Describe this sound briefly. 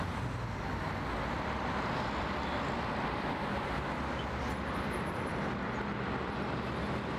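Steady roadside traffic on a busy multi-lane road: lorries, buses and cars passing with engine and tyre noise.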